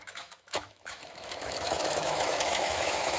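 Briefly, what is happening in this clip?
Bassett-Lowke 'Duke of York' O-gauge clockwork locomotive and its tinplate coaches running on Hornby tinplate track, with a steady mechanical running noise from the spring motor and wheels.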